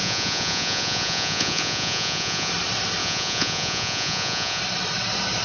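Steady even hiss, with two light clicks, about two seconds apart, of a utensil against a plastic colander as blanched cabbage leaves are lifted into it.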